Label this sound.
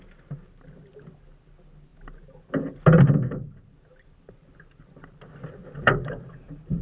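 boat hull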